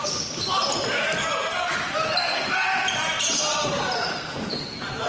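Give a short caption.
Basketball game sounds in a large gym: a basketball bouncing on the hardwood court amid indistinct calls and chatter from players and onlookers, echoing in the hall.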